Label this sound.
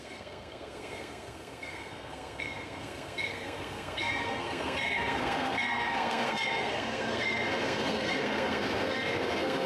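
train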